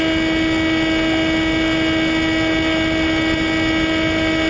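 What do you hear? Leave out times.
Electric motor and propeller of a Skywalker 1880 FPV plane, heard from its onboard camera: a steady high whine at full throttle in flight.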